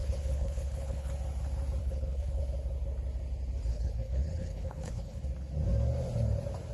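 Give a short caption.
A truck's exhaust, fitted with an electric exhaust cutout, rumbles steadily at idle.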